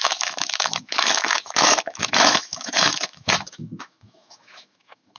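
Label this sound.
card pack wrapper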